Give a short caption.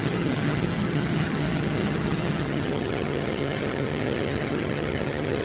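Waterfall rushing into its plunge pool close by.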